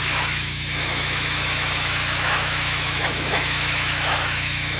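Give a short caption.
Pressure washer running with a steady low drone while its high-pressure water jet hisses against flagstone, stripping off the grime.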